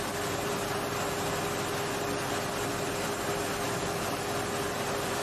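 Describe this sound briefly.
Claas Lexion 750 combine harvester running steadily while unloading grain through its auger spout into a trailer. The engine and auger make a constant drone with a steady hum, over the hiss of grain pouring.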